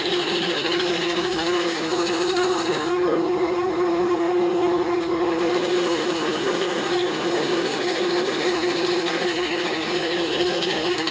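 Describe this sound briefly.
Wood lathe running with a steady motor hum while a turning tool cuts a spinning wooden handle blank, the hissing rasp of the cut dropping out briefly a few times as the tool is eased off.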